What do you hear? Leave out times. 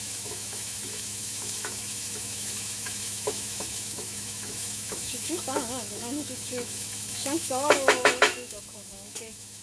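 Chopped garlic and chili sizzling in hot oil in a square nonstick frying pan while a wooden spatula stirs and scrapes, with scattered light taps against the pan.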